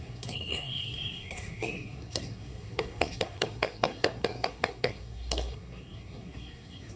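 Quick metallic clicking as a thin steel rod carrying a small metal bird leg ring is tapped against a tile floor: a few taps early on, then a fast run of about a dozen clicks in the middle. Small birds chirp briefly about half a second in.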